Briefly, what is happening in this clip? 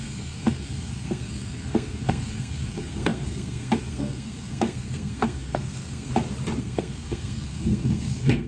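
Ground pork dropped into hot oil in a wok and frying with a steady sizzle.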